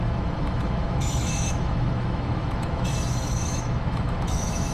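Brushless quad motors beeping as ESC confirmation tones, three short bursts of high tones about a second and a half apart, over a steady low hum. The tones count out the new value of the ESCape32 duty-ramp setting after each DShot programming command.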